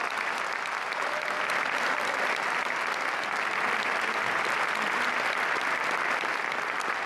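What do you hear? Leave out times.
Audience in a concert hall applauding steadily.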